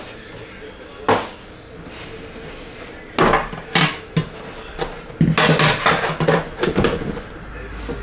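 Metal collector's tin being opened by hand: the lid clanks and scrapes in a few separate knocks, then a quick cluster of taps and clatter as the shrink-wrapped box inside is handled and lifted out.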